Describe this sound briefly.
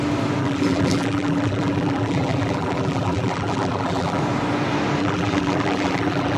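Inside a DART Kinki Sharyo light rail train running along the line.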